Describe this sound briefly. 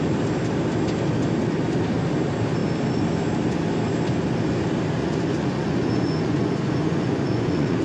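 Cold milling machine running steadily under load, its diesel engine and cutting drum grinding up road asphalt while the conveyor carries the millings into a dump truck.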